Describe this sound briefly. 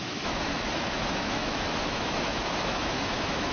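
Iguazu Falls' rapids and waterfall rushing.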